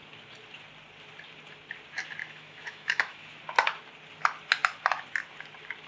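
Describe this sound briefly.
Irregular clicks and taps of a toy-grade radio-control transmitter's plastic case being handled and its halves fitted together, some in quick clusters.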